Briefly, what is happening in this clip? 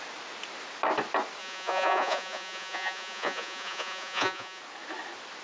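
Hard plastic clicks and knocks of small radio flash trigger receivers being handled and set down on a table, irregular and scattered.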